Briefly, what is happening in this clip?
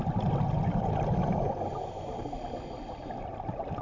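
Scuba diver breathing through a regulator underwater, muffled.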